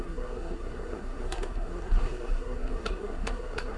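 Four faint, sharp computer mouse clicks, one about one and a half seconds in and three close together near the end, over a steady low electrical hum.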